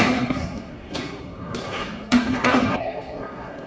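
A spatula scraping and knocking inside a stainless steel pot of tomato sauce as the sauce is stirred: four short scrapes in a few seconds.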